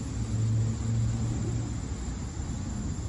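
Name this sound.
cicada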